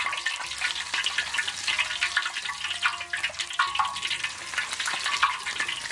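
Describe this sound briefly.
Hot oil ladled over a pork hock, sizzling and crackling on the skin as it browns, and streaming off the meat back into the wok.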